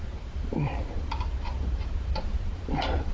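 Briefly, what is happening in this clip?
Scattered light metallic clicks, about ten at uneven intervals, as a small wrench is fitted onto and turns the fasteners on the emblem studs, over a steady low hum.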